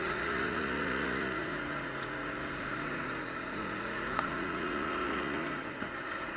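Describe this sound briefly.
Snowmobile engine running under way, its pitch rising and falling again and again as the throttle is worked, with a few sharp clicks along the way.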